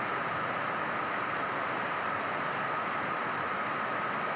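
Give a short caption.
Waterfall and rapids rushing steadily over rocks: a constant loud roar of falling, splashing water.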